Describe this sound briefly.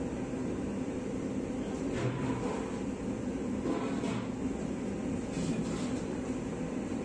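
A steady rushing noise from gas stove burners under large aluminium cooking pots, with scattered clinks of metal spoons against the pots.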